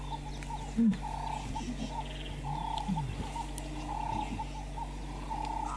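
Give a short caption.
Lion cubs play-fighting give a few short low grunts.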